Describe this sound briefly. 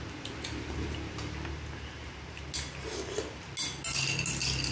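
Metal spoons clinking and scraping against ceramic bowls as people eat.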